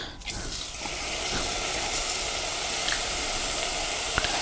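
Marinated chicken breast sizzling quietly in a hot pan, with a few faint pops, as it starts to half-cook in its own juices.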